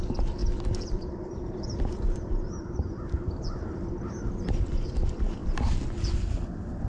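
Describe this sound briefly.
Small birds chirping faintly in the distance over a low rumble, with a faint steady hum and scattered light clicks and knocks.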